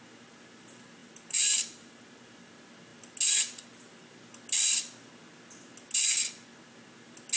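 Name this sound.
servo motor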